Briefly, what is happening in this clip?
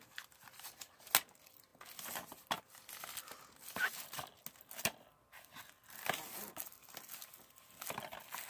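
Clear plastic shrink-wrap being cut open and peeled off a DVD case: irregular crinkling and tearing of the film, with many sharp little clicks and ticks as the plastic case is handled.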